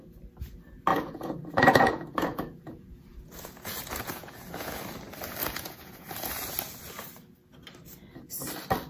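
Powdered milk being scooped from a plastic bag and poured through a plastic funnel into a glass jar: crinkling of the bag and the hiss of dry powder, loudest about one to two seconds in, with a short burst near the end.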